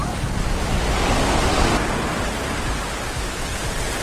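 Steady rushing water noise with no distinct strokes or tones, swelling between about one and two seconds in.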